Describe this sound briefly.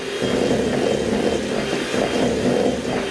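Electric hand mixer running steadily, its beaters churning thick cookie dough against the sides of a stainless steel bowl.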